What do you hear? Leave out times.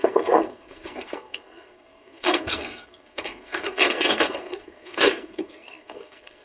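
Plastic clicks and knocks from an HP LaserJet 1300's casing and cover as they are handled and fitted in place.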